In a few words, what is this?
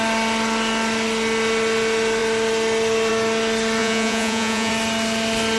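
hydraulic baler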